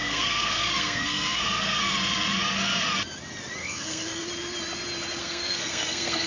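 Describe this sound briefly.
Electric motors and gearboxes of radio-controlled dump trucks whining under load as they drive through mud, the pitch rising and falling over and over.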